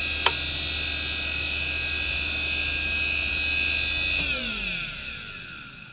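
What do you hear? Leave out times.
Samsung WN310820A 1.08 GB IDE hard drive, with a Nidec spindle motor at 4500 rpm, running with a steady high whine and two single sharp ticks.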